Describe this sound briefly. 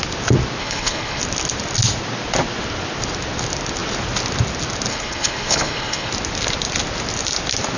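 Clear plastic shrink wrap being picked at and torn off a Blu-ray case by hand: scattered crinkles and sharp crackles, some in quick clusters, over a steady background hiss.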